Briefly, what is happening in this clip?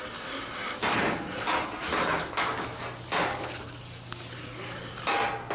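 Seat belt retractor being handled, with clacking and knocks from its plastic housing and locking mechanism.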